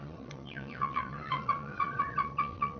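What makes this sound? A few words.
chicken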